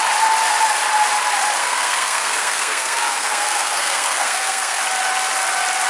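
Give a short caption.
Large concert audience applauding and cheering.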